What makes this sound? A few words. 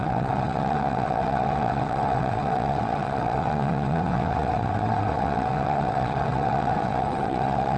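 background noise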